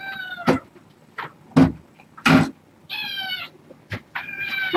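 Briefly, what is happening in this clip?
Two-month-old kittens meowing: three high-pitched mews.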